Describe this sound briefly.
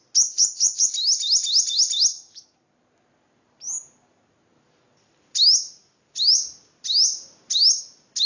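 Male sunbird singing.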